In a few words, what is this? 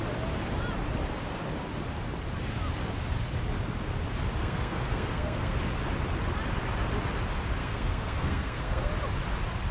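ocean waves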